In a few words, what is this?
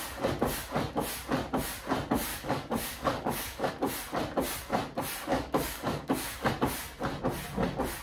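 foot pump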